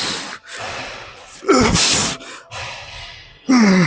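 A man exhaling hard and groaning with strain, two voiced groans falling in pitch between sharp breaths, as he forces out the last reps of a heavy dumbbell set.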